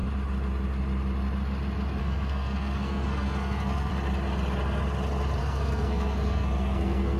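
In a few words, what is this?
motor grader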